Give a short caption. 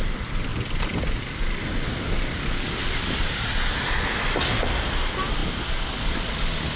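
Road traffic going by and wind on the microphone.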